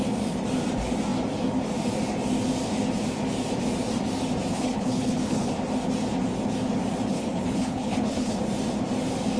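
Whiteboard eraser wiping dry-erase marker off a whiteboard in quick, repeated back-and-forth strokes, each stroke a short hissing rub. There is a brief bump near the end, with a steady low hum underneath.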